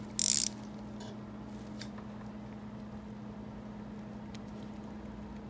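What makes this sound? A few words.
ratchet wrench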